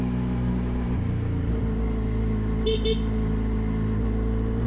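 Benelli motorcycle engine running steadily under way, its note shifting briefly about a second in. Two short horn beeps come about three seconds in.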